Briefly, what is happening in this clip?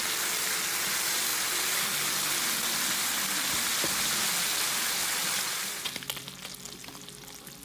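Marinated beef short ribs (kalbi) sizzling and frying in oil in a hot pan, a steady crackling hiss.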